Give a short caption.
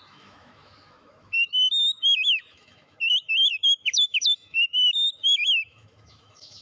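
Oriental magpie-robin (kacer) singing loudly, in bursts of fast, varied whistled notes that slide up and down in pitch.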